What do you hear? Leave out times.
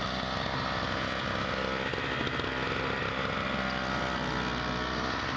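Small engine of an MTD 4.75 HP snowblower running steadily as the machine is pushed through snow, its pitch dipping and rising slightly a few times.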